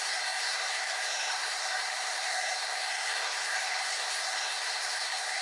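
Small 12-volt electric oil transfer pump running, pushing gear oil through a hose into a gearbox: a steady buzzing whine that gets a little louder near the end.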